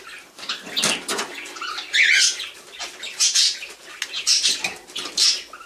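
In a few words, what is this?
canary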